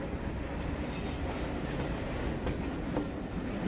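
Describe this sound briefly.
Carriages of a train hauled by the LNER V2 steam locomotive 4771 Green Arrow, running along heard from an open carriage window. Steady rumbling run with repeated clicks of the wheels over rail joints and pointwork.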